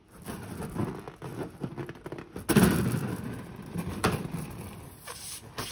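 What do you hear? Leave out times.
Slime being handled and mixed by hand with its plastic piping bags and balloons.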